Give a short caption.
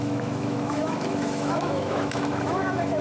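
Electric motor and gear whine of an HPI Crawler King RC rock crawler truck climbing slowly over a corrugated plastic sheet onto a car tyre, with a few sharp knocks as its tyres and chassis bump the obstacles.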